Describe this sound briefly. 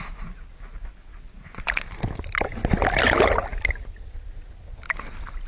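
River water splashing and sloshing as a Murray cod is released by hand and the camera is dipped under the surface and back out.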